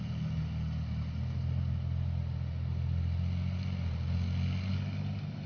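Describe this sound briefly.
BMP-1 infantry fighting vehicle's UTD-20 V6 diesel engine running as the tracked vehicle drives around.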